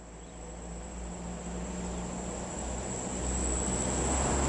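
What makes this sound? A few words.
diesel engine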